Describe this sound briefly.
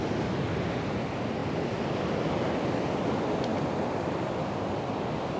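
Steady wash of small waves breaking and running up a sandy beach.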